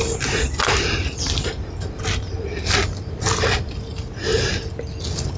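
Irregular crunching and rustling of dry leaf litter, about a dozen short crunches with one sharper snap about half a second in.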